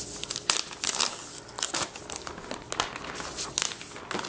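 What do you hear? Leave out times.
Thin plastic protective wrapper crinkling and crackling in irregular bursts as it is pulled off a new laptop by hand.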